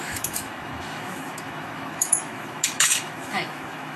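Large metal tailor's shears cutting through black abaya fabric, their blades giving several sharp metallic clicks spread through the cut, the loudest about three seconds in.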